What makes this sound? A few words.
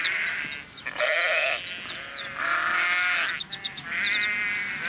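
sheep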